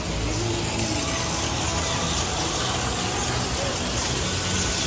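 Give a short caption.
Steady outdoor background noise with faint, indistinct voices in it.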